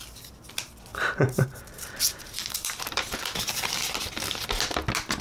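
Clear plastic protective film being peeled off a new smartphone's screen: quiet handling at first, then a dense run of small, sharp crinkling crackles from about two seconds in.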